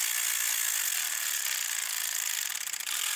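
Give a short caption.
A few light clicks and rustles of gloved hands fitting a rubber intake boot.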